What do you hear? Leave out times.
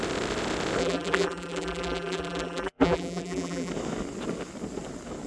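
Tropical-storm-force wind buffeting the microphone over heavy surf breaking on the beach in a hurricane.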